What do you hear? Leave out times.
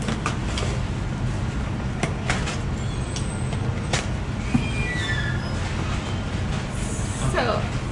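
Café room noise: a steady low hum with scattered clinks and knocks and murmuring voices in the background.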